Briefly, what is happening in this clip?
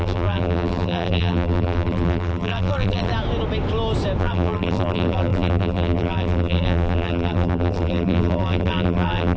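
Wind rushing over the microphone of a moving motorbike, a steady low rumble, with a man talking over it throughout.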